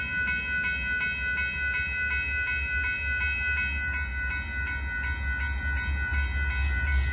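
Railroad crossing bell ringing in a quick, steady rhythm while the gates are down. Under it, a low rumble builds over the last few seconds as the Amtrak train approaches the crossing.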